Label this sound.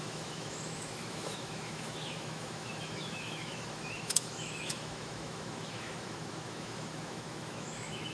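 birds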